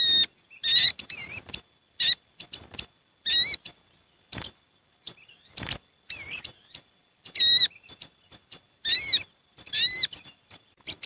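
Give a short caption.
Olive-backed sunbirds calling as a noisy gathering: many short, high chirps in quick succession, each rising and falling in pitch.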